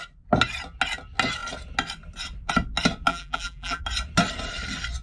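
Metal spoon scraping mashed potato out of a stainless steel saucepan: a quick run of repeated scrapes and clinks against the pan, about three or four a second.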